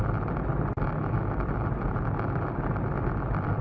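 A car driving, with steady engine and road rumble picked up inside the cabin by a dashcam. The sound cuts out for an instant about half a second in.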